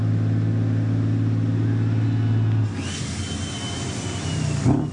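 Tatra trial truck's diesel engine running hard at steady revs. About two-thirds through, the engine note gives way to a loud hiss with a high whistle, and a short sharp knock comes near the end.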